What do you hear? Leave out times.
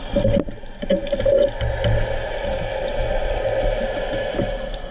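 Muffled underwater sound through an action camera's waterproof housing in a diving pool: a steady hum with scattered knocks and water sloshing.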